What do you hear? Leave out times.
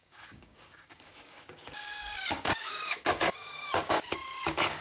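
A pin nailer firing a quick series of pins into a white panel strip: about a dozen sharp clicks, some with a short ringing tone.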